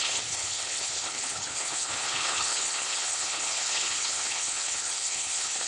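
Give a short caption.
Fennel seeds and ginger-garlic paste sizzling in hot oil in a kadai, a steady even hiss.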